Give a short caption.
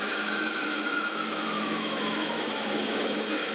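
Carolina horizontal metal-cutting band saw running with its blade cutting through square steel tubing under a heavy feed, a steady motor hum and blade noise.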